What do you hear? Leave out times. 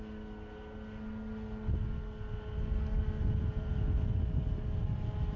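Hangar-9 Funtana S90 radio-controlled aerobatic model plane in flight, its motor and propeller giving a steady droning tone that drifts slightly in pitch. Wind rumbles on the microphone.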